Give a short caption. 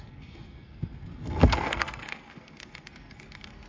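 Steady background noise of a large sports hall while a small model plane flies.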